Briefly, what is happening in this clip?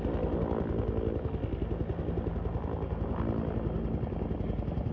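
Bell 205 helicopter hovering low, its two-blade main rotor chopping in a steady, rapid beat over its turbine engine.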